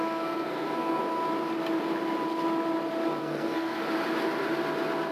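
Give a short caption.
Steady machinery drone aboard a working tugboat: a constant hum with a higher whine riding over it, along with the rush of churning water.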